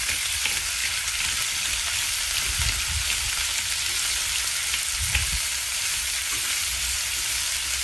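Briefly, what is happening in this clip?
Steady sizzling of an egg frying in a pan.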